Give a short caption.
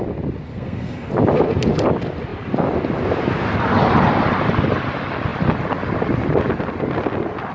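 Aprilia Tuono 1000 motorcycle running under way, its loudness surging and easing several times, mixed with wind buffeting on the microphone.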